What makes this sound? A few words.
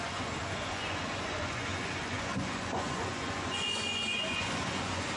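traffic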